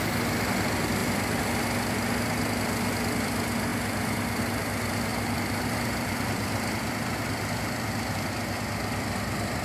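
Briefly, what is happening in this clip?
NS29 mini combine harvester running under load while cutting and threshing wheat: a steady engine note over the constant clatter of its machinery.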